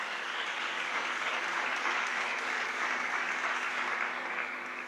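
Spectators applauding, fading away over the last second or so.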